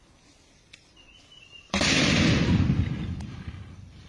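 A single heavy-weapon explosion about two seconds in: a sudden loud boom followed by a rumble that fades over about two seconds, as a smoke plume rises far down the road.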